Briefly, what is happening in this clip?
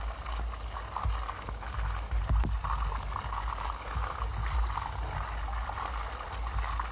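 Water pouring and splashing from the open outlet of a full water tank.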